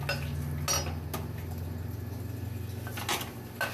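Wooden spoon stirring food in a stainless steel pot, with several short knocks of the spoon against the pot, over a steady low hum.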